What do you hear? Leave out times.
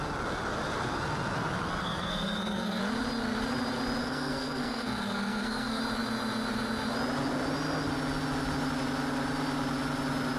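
Electric motors and propellers of an RC tricopter heard from its onboard camera: a steady buzzing whine whose pitch dips and climbs as the throttle changes.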